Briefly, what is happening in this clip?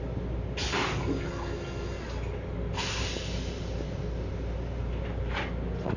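Flush cycle of the stainless-steel toilet in a Long Island Rail Road M7 railcar restroom.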